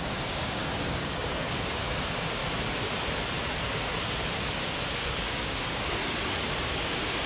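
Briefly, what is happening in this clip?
Small waterfall pouring over rock ledges into a pool: a steady, loud rush of water.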